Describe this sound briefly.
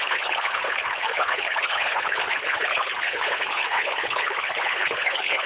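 Shallow river water rushing and splashing over rocks: a steady, even babble.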